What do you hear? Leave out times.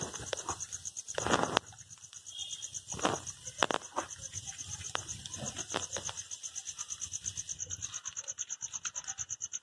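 Cats eating, with irregular chewing and smacking noises.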